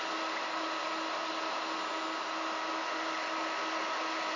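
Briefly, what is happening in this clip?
Airbus A320 cabin noise in cruise flight: a loud, steady rush of air and engine noise with several steady whining tones from the jet engine.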